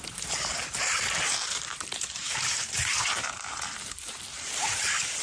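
Dry conifer needles and twigs rustling and crackling in irregular bursts under a gloved hand picking mushrooms from the forest floor.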